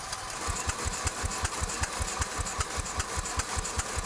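Homemade steam motorcycle's steam engine running unloaded, its generators disconnected, to break in: a steady rapid beat of about six strokes a second over a constant hiss.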